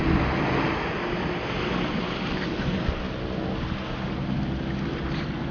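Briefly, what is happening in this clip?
Sea waves washing against the rocks of a breakwater, with wind buffeting the microphone. A faint steady low hum runs underneath.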